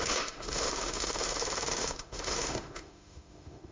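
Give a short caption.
Industrial sewing machine stitching a seam in two runs.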